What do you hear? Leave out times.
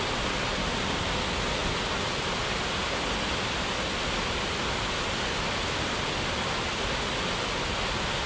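Steady, even rush of falling water from a waterfall.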